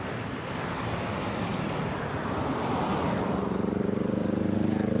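Yamaha Aerox 155 scooter's single-cylinder engine accelerating under the rider, over wind and road noise. The engine hum grows steadily louder and comes up clearly from about halfway through.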